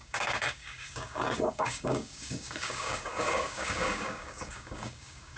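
Glossy pages of a large art book being turned by hand: a few quick paper crackles in the first two seconds, then a softer rustle as the page slides over and settles.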